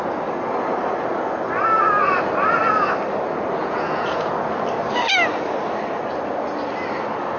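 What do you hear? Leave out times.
Domestic cat meowing.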